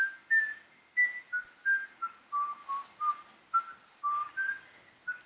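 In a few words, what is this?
whistling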